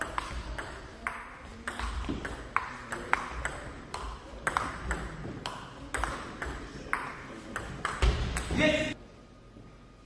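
Table tennis rally: the celluloid ball clicks sharply off the rackets (medium pimples and anti-spin rubber) and the table, about two hits a second, each click echoing in a large hall. Near the end comes a louder thump with a brief pitched sound.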